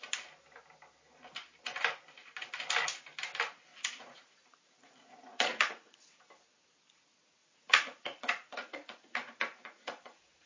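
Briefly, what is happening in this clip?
Small balls of a miniature tabletop pool table clacking against each other and knocking into the table's sides as a cat bats them about. The clacks come in irregular bursts with short pauses between.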